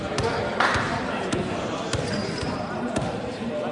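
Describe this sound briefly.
Basketballs bouncing again and again on a sports hall's wooden court, echoing in the hall, under background voices.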